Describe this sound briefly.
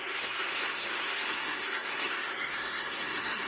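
Countertop blender motor running at speed, blending hollandaise sauce while melted butter is poured in through the lid opening.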